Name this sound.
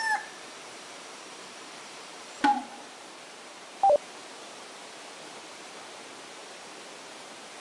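rooster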